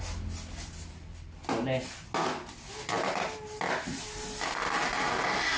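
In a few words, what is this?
rubbing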